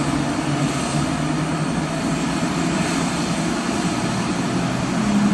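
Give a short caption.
F/A-18 Super Hornet jet engines running on the ramp.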